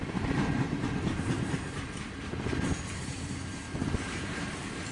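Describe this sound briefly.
Freight cars of a manifest train rolling past close by: a steady rumble of steel wheels on rail with repeated wheel clacks.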